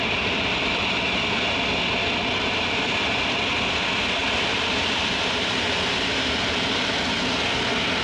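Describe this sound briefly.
Airbus A319 turbofan engines running at taxi power as the airliner taxis close by: a loud, steady jet roar with a high whine on top.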